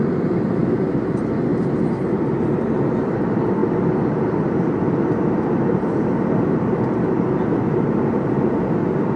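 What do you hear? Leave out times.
Steady jet airliner cabin noise at cruise, the engines and airflow heard from a window seat beside the engine as an even, unchanging low drone.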